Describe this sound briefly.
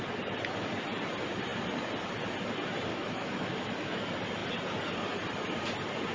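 Steady, even noise with no distinct events, like a constant rumble of background ambience.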